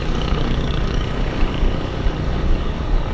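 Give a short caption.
Wind rumble on an action camera during a bicycle ride.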